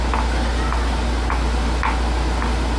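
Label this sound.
clicks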